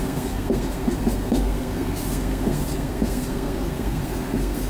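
Dry-erase marker writing on a whiteboard in short, irregular strokes.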